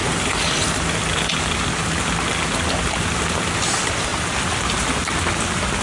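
Close eating sounds: soft lip smacks and chewing clicks as a woman eats meat by hand, scattered and irregular, with one sharper click about a second in, over a steady low hiss.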